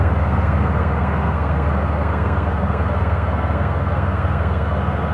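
JR Freight DF200 diesel-electric locomotive, the rear helper engine on a container freight train, moving away with its diesel engines giving a steady low drone that fades slightly.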